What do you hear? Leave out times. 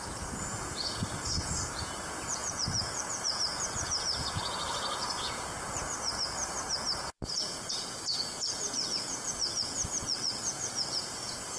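Small birds singing in a thicket, a dense run of quick, high chirps repeating in bursts, with a few softer, lower calls now and then.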